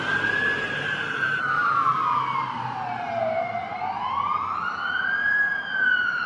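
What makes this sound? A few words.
fire truck siren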